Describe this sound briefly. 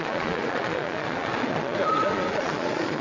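Many people talking at once in a large, echoing hall, an indistinct steady babble.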